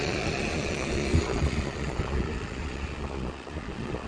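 Wind buffeting the microphone in gusts, over the faint hiss of a distant electric train that fades away during the first few seconds.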